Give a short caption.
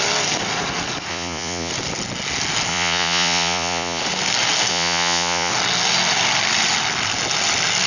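Several demolition derby cars' engines revving hard, their pitch repeatedly rising and falling as the cars accelerate and back off, over a dense din with scattered short bangs.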